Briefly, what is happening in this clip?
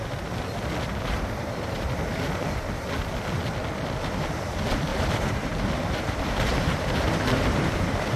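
Heavy storm surf breaking on a beach with strong wind buffeting the microphone: a continuous loud rush of waves and wind with no distinct separate crashes.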